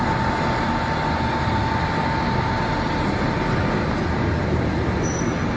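Factory machinery running steadily: a low rumble with a constant mid-pitched whine over it, and a short high squeak about five seconds in.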